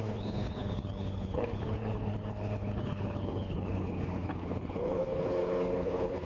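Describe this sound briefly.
Yamaha MT-09's three-cylinder engine ridden through traffic, its revs climbing and dropping again and again as it accelerates and changes gear.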